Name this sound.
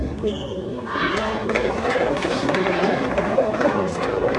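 voices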